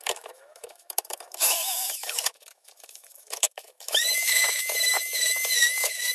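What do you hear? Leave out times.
A plunge saw on a guide rail cutting plywood in four short runs, with knocks and clatter between cuts as the rail and saw are repositioned.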